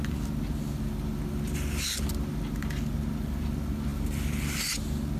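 Pokémon trading cards being slid one at a time off a stack in the hand: three short papery swishes, at the start, near the middle and near the end, over a steady low background hum.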